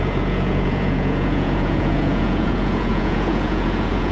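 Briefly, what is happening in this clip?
Semi truck's diesel engine idling steadily.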